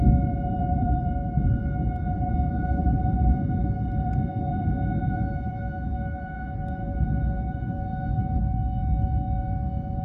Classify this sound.
Soundscapes > Nature